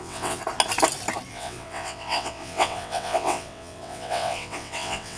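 A fork clinking and scraping against a plate in quick, irregular taps, with occasional table knocks.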